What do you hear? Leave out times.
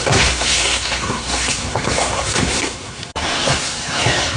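Leaves and branches of an ackee tree rustling and knocking while pods are worked down with a picking stick.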